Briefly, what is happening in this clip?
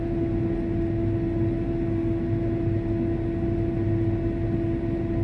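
Steady running noise inside a crop sprayer's cab as it drives across a field: low engine drone with a steady hum held at one pitch, unchanging throughout.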